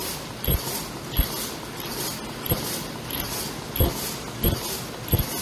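Paper-cup forming machine running, with a steady mechanical hiss and a sharp thump about every two-thirds of a second as its cycle repeats.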